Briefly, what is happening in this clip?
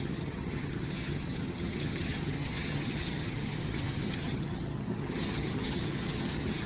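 A pile of nylon snow pants and jackets burning: a steady rush of flames with faint crackling, under a low rumble of wind on the microphone.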